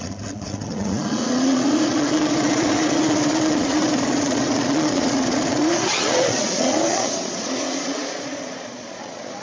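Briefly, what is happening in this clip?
Boosted small-block drag race car engines idling and revving on the track, with rising and falling revs.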